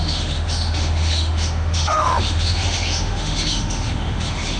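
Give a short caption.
Flock of guinea fowl keets peeping in many short, high chirps.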